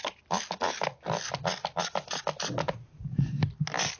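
Hand trigger spray bottle of degreaser squirting onto black iron pipe flanges and nipples in quick repeated sprays, about four a second. The spraying stops a little before three seconds in, a low thud sounds, and the spraying starts again near the end.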